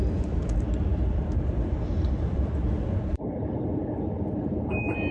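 Steady low rumble of a train running, heard from inside the passenger car. It changes abruptly about halfway through to a quieter rumble, and near the end a high steady tone starts and stops a few times.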